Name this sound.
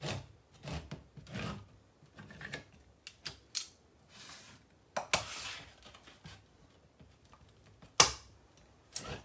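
can opener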